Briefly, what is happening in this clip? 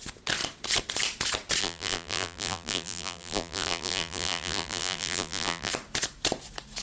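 A tarot deck being shuffled by hand.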